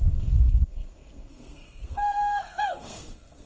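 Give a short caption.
Handling noise on the camera's microphone: a couple of sharp knocks and a loud low rumble as the camera is moved and set down on the ground.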